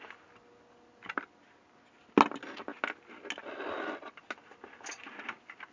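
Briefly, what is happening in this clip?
Irregular metallic clinks, knocks and scrapes as a G35's driveshaft is worked loose and handled under the car.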